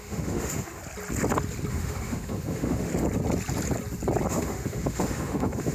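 Wind buffeting a smartphone's microphone: a steady low rumble with irregular crackle.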